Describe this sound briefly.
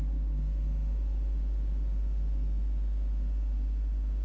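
A loud, deep, steady electrical hum at about 50 Hz with a few fainter higher overtones, unchanging throughout: mains hum in the recording chain.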